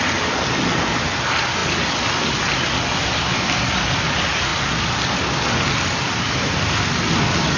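Steady, even hiss of background noise with no speech, its level unchanging throughout.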